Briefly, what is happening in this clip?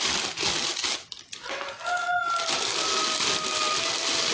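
Crinkling plastic packaging being handled in stretches as the drill's side handle is unwrapped.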